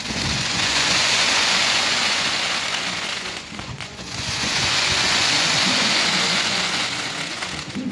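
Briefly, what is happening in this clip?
Fireworks: fan-shaped volleys of sparking comets hissing and crackling.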